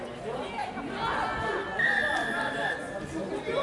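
A rugby referee's whistle blown once, a steady high note lasting about a second, stopping play at a ruck. Spectators' chatter runs underneath.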